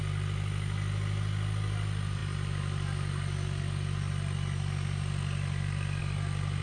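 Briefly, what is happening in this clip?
Off-road 4x4 truck's engine running steadily at low revs, an even low drone.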